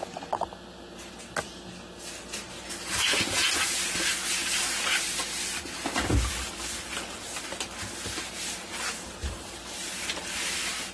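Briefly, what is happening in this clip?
Paper towel rubbing and wiping over the wooden inside of a kitchen cabinet, in uneven swishes, with scattered knocks and bumps against the cabinet.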